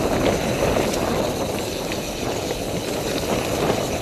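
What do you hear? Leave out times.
Mountain bike descending a dirt trail at speed.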